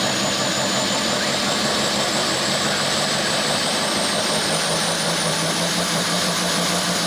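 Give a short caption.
International 1066 pulling tractor's diesel engine running flat out under load while dragging a weight-transfer sled.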